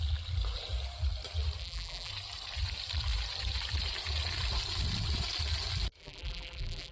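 Fish pieces frying in hot mustard oil in an iron kadhai: a steady sizzle, with a few light spatula clicks, that grows louder and then drops away suddenly about six seconds in. A low rumble runs underneath.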